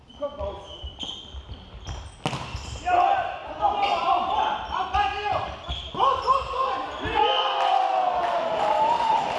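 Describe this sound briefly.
Volleyball rally in a sports hall: sharp smacks of hands hitting the ball and the ball striking the floor, with players shouting calls.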